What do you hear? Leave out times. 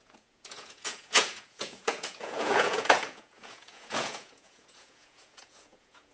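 Hands handling and fitting the plastic parts and covers of an HP Color LaserJet Pro printer: irregular sharp clicks, knocks and snaps.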